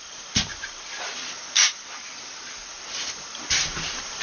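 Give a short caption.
Steady high-pitched insect chorus, like crickets, with scattered sharp knocks and clicks of equipment being handled.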